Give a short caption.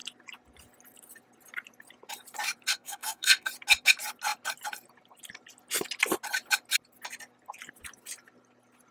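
Close-up eating sounds: noodles slurped and chewed with many wet mouth clicks, and chopsticks picking at a frying pan.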